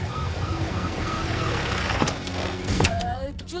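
Emergency-vehicle siren giving a quick, repeating rise-and-fall whoop about three times a second over a steady low rumble; it stops a little after two seconds in. A sharp hit comes near the end.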